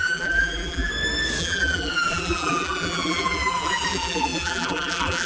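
Emergency ambulance siren sounding one slow wail that rises and then falls in pitch, switching to a rapid yelp near the end.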